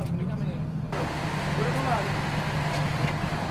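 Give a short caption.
Indistinct voices of people talking over the steady drone of a boat engine.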